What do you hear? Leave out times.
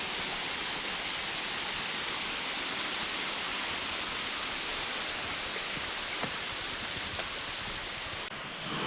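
Waterfall cascade rushing.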